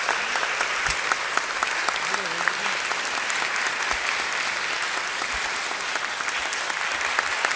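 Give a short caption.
A concert-hall audience applauding steadily.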